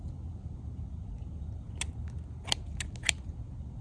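Trauma shears with epoxy-coated handles being worked open and shut, the steel blades giving several sharp clicks in the second half.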